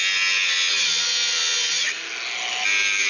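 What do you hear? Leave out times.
Angle grinder with a Bosch metal-cutting disc grinding through a steel tube, with a harsh high whine.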